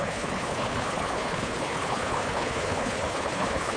吉安溪, Ji'an Township - Streams of sound
Streams of sound, Traffic Sound, Combat aircraft flying through, Very hot weather
Zoom H2n MS +XY